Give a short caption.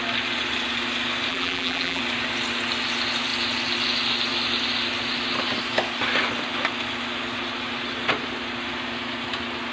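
Pork pieces sizzling as they fry in a wok, with a spatula stirring them and knocking against the pan now and then; a steady low hum runs underneath.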